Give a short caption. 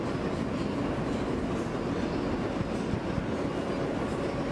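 Running noise inside a Kawasaki R143 subway car under way: a steady rumble of wheels on rails and the car's running gear.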